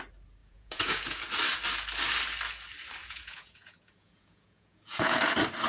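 Sieved pumice grit rattling as it is scooped from a plastic colander and tipped into a pot to make the drainage layer. There is a sharp knock right at the start, then two gritty spells of a few seconds each, the second beginning near the end.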